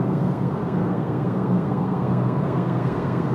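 Steady road noise inside a car's cabin while driving at motorway speed.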